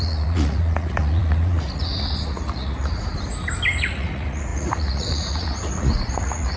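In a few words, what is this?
bird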